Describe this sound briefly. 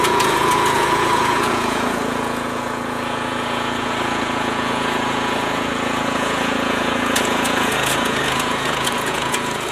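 Homemade auger branch chipper running steadily, driven by a small engine through a reduction gearbox.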